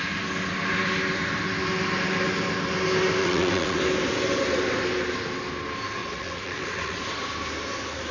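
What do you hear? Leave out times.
John Deere 212 lawn tractor's single-cylinder Kohler engine running.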